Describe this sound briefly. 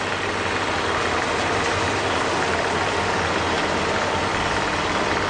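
Heavy diesel construction machinery running steadily with an unbroken engine drone. The machines in use are a rotary drilling rig and a tracked loader.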